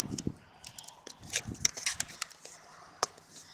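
Handling noise from a phone held against the microphone: a quick run of sharp clicks and rubs at the start, then a few scattered clicks, as the phone's cover is snapped back on.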